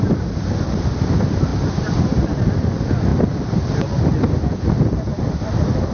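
Strong wind buffeting the microphone, an uneven low rumble that masks most other sound.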